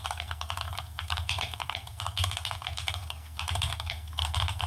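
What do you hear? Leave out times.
Fast, continuous typing on a Feker Machinic 02 mechanical keyboard with Gateron Milky Yellow Pro linear switches and POM keycaps, modded with PE foam, a tape mod and lubed stabilizers.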